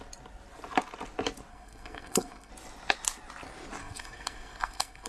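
Handling sounds of a large raw spiny lobster on a wooden board: about seven scattered sharp clicks and taps as its hard shell and spiny legs are gripped and shifted, with quiet between them.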